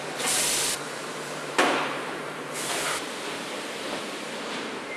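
Factory machinery: three short hissing bursts over a steady low hum. The loudest, about one and a half seconds in, starts sharply and fades away.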